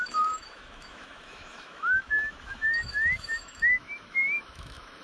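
A person whistling a tune of short notes near the microphone, first a falling run, then after a pause of about a second and a half a run that climbs step by step to a higher pitch.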